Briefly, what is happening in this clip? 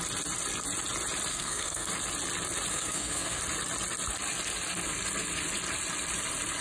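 Chicken liver stew simmering and sizzling in a nonstick wok, a steady bubbling hiss with a few light ticks as a plastic spatula stirs it.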